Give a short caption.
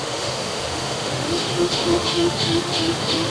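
Outdoor ambience with a steady hiss.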